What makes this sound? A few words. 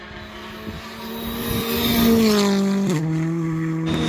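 rally car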